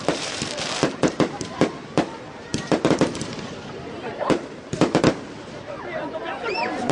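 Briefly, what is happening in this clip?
Aerial fireworks bursting: a series of sharp bangs and crackles in irregular clusters.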